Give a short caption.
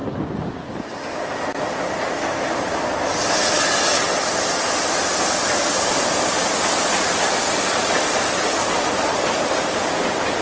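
Steam train working past, a steady rush of exhaust and rolling carriages.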